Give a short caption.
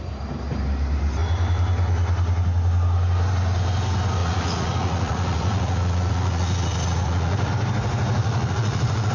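A diesel-hauled express train running, heard from an open coach doorway: a steady low drone from the EMD WDP-4D locomotive and the wheels.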